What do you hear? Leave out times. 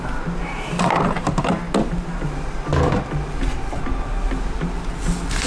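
Kitchen pantry being rummaged: a few knocks and clunks of items and the cupboard.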